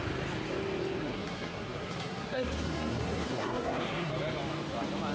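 Steady hum of street traffic with faint voices of people around.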